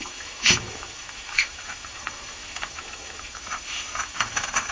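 Sharp clicks in a small room: one loud click about two-thirds of a second in, another about a second later, then scattered fainter clicks and ticks.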